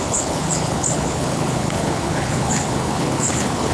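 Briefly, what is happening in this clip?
Small birds giving high, thin chirps on and off over a quiet garden ambience, with a faint low steady hum beneath.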